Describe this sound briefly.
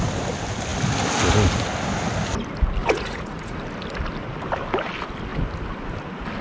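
Wind and water noise around a kayak.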